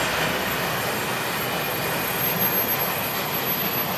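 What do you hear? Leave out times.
Heavy freight rolling slowly past.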